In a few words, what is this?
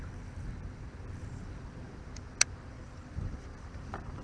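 wind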